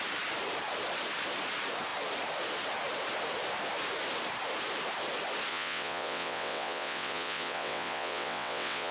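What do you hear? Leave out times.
Steady rush of wind over a motorcycle-mounted camera's microphone at a held top speed of about 145 km/h. It is an even roar that masks the engine.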